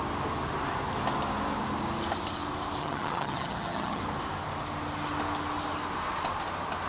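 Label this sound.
marching band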